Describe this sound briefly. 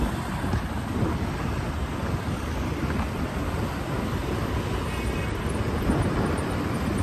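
Road traffic noise heard on the move: wind buffeting the microphone over the steady rumble of engines and tyres.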